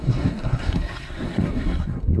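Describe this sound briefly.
Wind rumbling on the microphone over water lapping at an aluminium boat.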